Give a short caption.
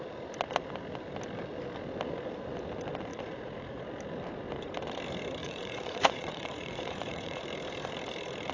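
Road bicycle riding, heard from a camera on the bike.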